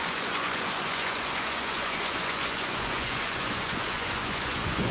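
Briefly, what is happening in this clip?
Steady rain falling, with a long roll of thunder.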